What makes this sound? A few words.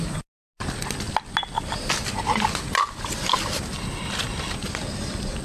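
clicks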